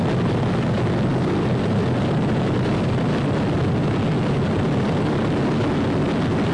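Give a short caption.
B-25 Mitchell bombers' twin Wright R-2600 radial piston engines running steadily, a loud even engine noise with a strong low hum, as the planes taxi.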